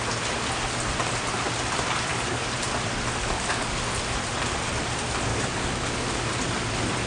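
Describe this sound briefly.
Steady rain falling, with scattered drip ticks.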